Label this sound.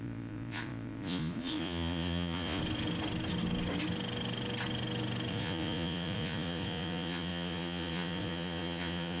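machine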